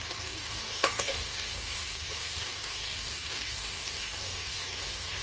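Fish grilling over a fire, sizzling with a steady hiss, and a brief knock about half a second in.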